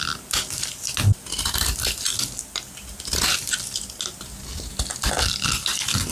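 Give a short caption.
Dry, hard soap being cut and crunched.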